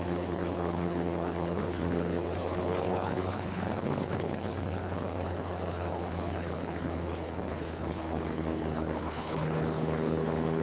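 Car engine and road drone heard from inside the cabin while driving, the engine's pitch rising twice as the car accelerates: once about one and a half seconds in and again near the end.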